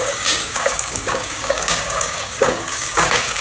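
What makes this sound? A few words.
frying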